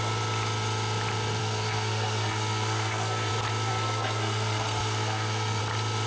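Portable fire pump engine idling steadily with an even, unbroken hum.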